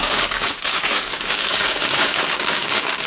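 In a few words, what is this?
chip bag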